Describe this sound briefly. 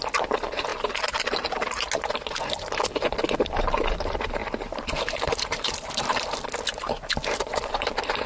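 Close-miked wet chewing and mouth clicks of a person eating chicken biryani and curry by hand, mixed with the soft squelch of rice being worked between the fingers. It is a dense, continuous patter of small wet clicks and smacks.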